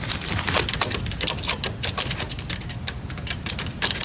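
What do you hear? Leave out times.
Red-legged partridges calling.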